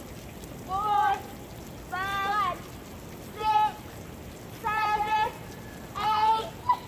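Steady rain-like hiss of a sprinkler's water jet spraying onto the girls and the pavement. Over it, a child counts aloud, one high-pitched number about every second and a quarter.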